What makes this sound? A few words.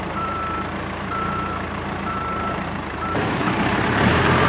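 backhoe loader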